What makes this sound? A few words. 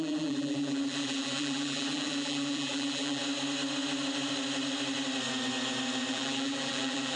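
drone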